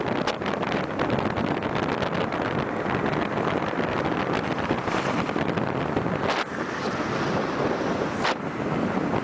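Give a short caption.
Steady road and wind noise inside a moving vehicle at speed.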